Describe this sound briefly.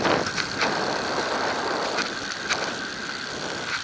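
Road bike rolling along a paved road, heard from an action camera on a moving bike.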